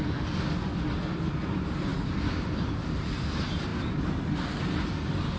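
Steady wind rushing over the microphone of a motorcycle riding at road speed, with the bike running underneath and no pauses or changes.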